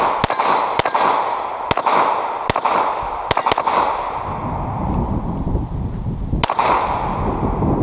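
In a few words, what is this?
pistol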